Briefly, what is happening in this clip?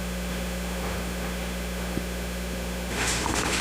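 Steady, faint electrical mains hum.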